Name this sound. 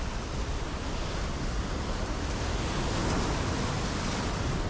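wind and surf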